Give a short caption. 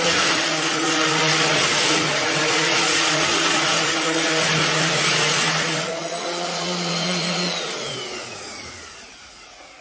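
DeWalt random orbital sander running on a dented tin car grille: a steady motor whine with the hiss of the pad on the metal, dipping briefly a few times as the sander is moved.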